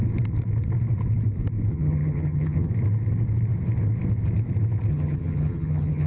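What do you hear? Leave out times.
Steady, loud rumble of wind buffeting the microphone of a camera carried on a mountain bike at speed, mixed with tyre noise on the trail.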